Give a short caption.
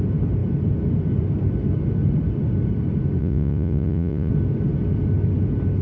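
Steady cabin noise inside a Boeing 737-800 in flight: its CFM56-7B turbofan engines and the rushing air make a low, even rumble, with a faint steady high whine on top.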